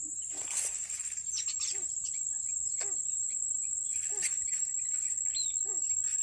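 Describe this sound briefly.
A steady, high-pitched insect buzz like crickets.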